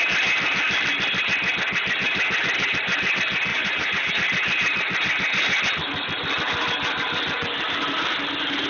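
A Wolseley WD stationary engine running steadily with a quick, even beat as it belt-drives a circular saw bench. Near the end a steady hum joins it as timber is fed to the spinning blade.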